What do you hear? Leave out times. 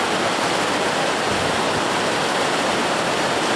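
Wide ledge waterfall on a creek, whitewater rushing steadily over the drop.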